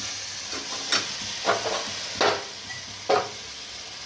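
A steel ladle stirring curry in a steel kadhai, knocking against the pan five times, with the loudest knock near the end, over a faint steady hiss from the cooking gravy.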